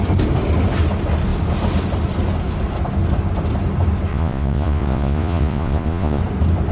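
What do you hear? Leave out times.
Interior running noise of a rubber-tyred Osaka New Tram automated guideway car travelling at speed.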